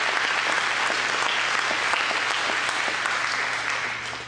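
A seated audience clapping, the applause dying down near the end.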